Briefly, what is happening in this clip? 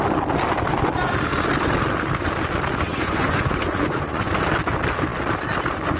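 Wind buffeting the microphone, mixed with the road and engine noise of a moving vehicle, heard from an open position on the vehicle.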